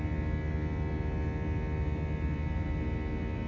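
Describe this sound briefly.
Airliner cabin noise in the climb after takeoff: the jet engines' loud, steady drone heard from inside the cabin, with many steady humming tones over it.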